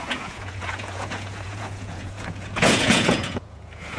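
A plastic folding table with metal legs is handled and tipped over on the ground amid shot-up debris. Scattered knocks build to a loud clatter and crunch about two and a half seconds in, lasting under a second.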